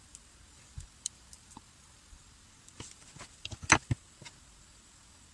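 Small, sharp clicks and taps from a knife and a wax bite rim being handled, a few scattered and a quick cluster about three and a half seconds in; otherwise near silence.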